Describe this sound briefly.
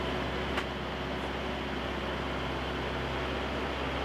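LS compact tractor's diesel engine running steadily as it pulls up to the water tote on its front loader.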